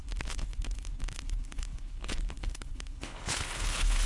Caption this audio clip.
Vinyl Dust 12
crackle, dust, hiss, noise, static, turntable, vinyl